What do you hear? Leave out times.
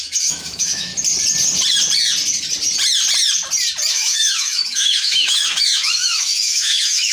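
Dense chorus of many Indian ringneck parakeets screeching and chirping together, so loud the voiceover calls it a lot of noise.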